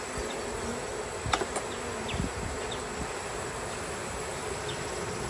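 Honey bees buzzing steadily from an open hive box, with a single light click about one and a half seconds in.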